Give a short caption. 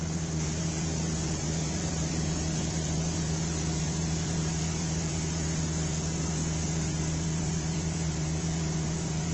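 Electric carpet cleaning machine with a motor-driven brush, running steadily as it is pushed across carpet: a loud, unchanging motor hum with a rushing noise over it.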